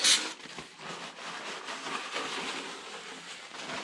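Aerosol can of brake cleaner spraying onto a paper shop towel in one short hiss just after the start, then the towel rubbing and wiping across the engine block's deck and cylinder bores.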